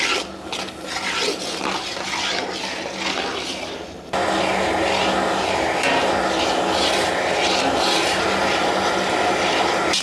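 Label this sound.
ladle stirring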